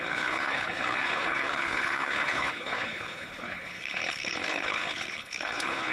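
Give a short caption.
Off-road vehicle's engine heard from an onboard camera, running hard across sand with a rush of wind noise.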